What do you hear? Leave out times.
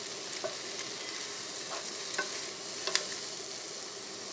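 Shredded cabbage, capsicum, carrot and beans sizzling in oil over high heat in a nonstick pot, stir-fried with a wooden spatula that scrapes and knocks against the pot at irregular moments.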